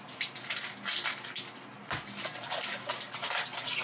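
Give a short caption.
Foil wrapper of a Panini Prizm retail card pack crinkling as it is handled and torn open.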